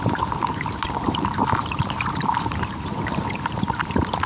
Hydrophone in the "father" of Lithuanian rivers - river Nemunas.
Kauno apskritis, Lietuva, 19 June 2022, ~20:00